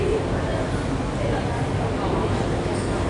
Carrer Verdi, Barcelona, Spain - Slight rain and street
Recording made from a balcony. There's some slight rain at the beginning and then sounds from the street.
11 June 2015